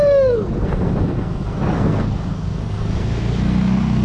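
Small outboard motor running steadily as an inflatable dinghy pushes through rushing rapids, with water churning against the hull; a single rising-and-falling whoop from a person's voice in the first second. The motor note steadies and strengthens near the end.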